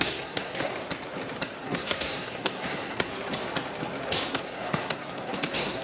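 Model of Henry Ford's 1893 Kitchen Sink engine, a single-cylinder engine, running slowly with a sharp pop on each firing, about twice a second, over a steady mechanical clatter.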